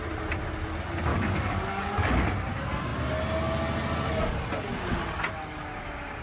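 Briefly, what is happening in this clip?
Automated side-loader garbage truck with a McNeilus body working a curbside pickup: the diesel engine revs as the hydraulic arm lifts, dumps and lowers a wheeled cart, with a whine that rises and falls. Several sharp bangs come as the cart is shaken out and set back down.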